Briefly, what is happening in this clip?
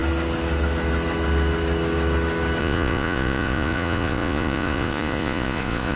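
Non-woven facial tissue V-folding machine running.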